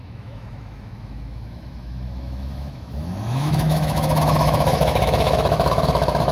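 A car accelerating hard past. A low engine rumble is followed, about three seconds in, by revs climbing, then a loud, steady engine and exhaust note as it drives by.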